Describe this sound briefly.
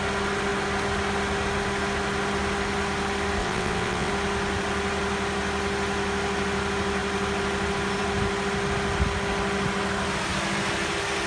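Toyota Corolla's four-cylinder engine idling steadily with a constant hum, with a few light handling clicks.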